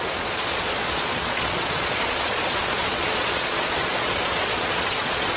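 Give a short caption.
Steady, heavy rain hissing as it falls on a wet street.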